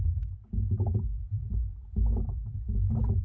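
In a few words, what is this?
kayak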